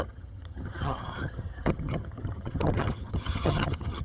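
Irregular knocks, clatter and rustling as a small hampala barb on a lure is handled and unhooked in a plastic kayak, the sharpest knocks about two and three seconds in.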